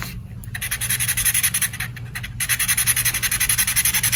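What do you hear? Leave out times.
Felt-tip marker drawing on a paper plate: a few separate strokes.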